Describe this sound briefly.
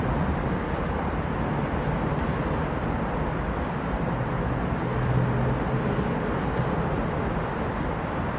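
Steady city road traffic from a busy street.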